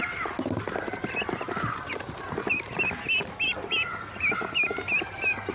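Ducklings peeping as they peck at feed in a plastic basin, their bills tapping on the plastic. A louder knock comes a little over half a second in, and the peeps come thickest in the second half, several short calls in quick succession.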